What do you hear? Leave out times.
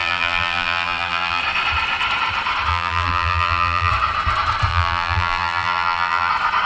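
Paragon 3 DCC sound decoder in an N scale BLI USRA steam locomotive, its small onboard speaker playing steam-locomotive running sounds as the model moves along the track, slowly fading as it pulls away.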